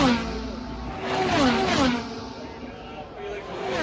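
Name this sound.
race car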